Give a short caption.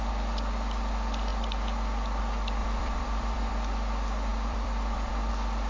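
Steady low electrical hum and hiss of the recording's background.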